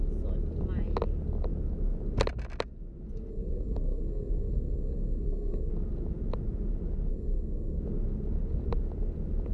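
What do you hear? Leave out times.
Car cabin noise while driving: a steady low rumble of engine and tyres on the road, with a few sharp knocks from bumps. Voices are heard faintly at times over it.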